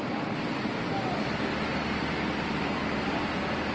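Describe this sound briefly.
Mobile crane diesel engines running steadily during a two-crane lift.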